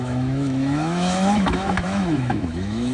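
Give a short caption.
Off-road competition buggy's engine revving up and down over and over.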